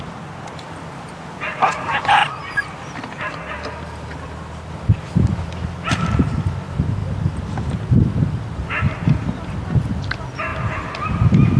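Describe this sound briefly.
Puppies yipping and whining in short high-pitched bursts, several times over.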